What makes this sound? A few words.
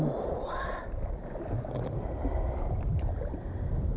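wind noise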